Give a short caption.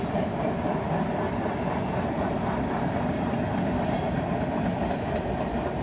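Freight cars of a long mixed freight train, covered hoppers and tank cars, rolling steadily past on the main line: a continuous noise of steel wheels running on the rails.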